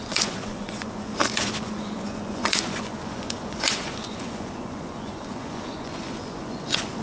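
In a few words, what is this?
knife carving wood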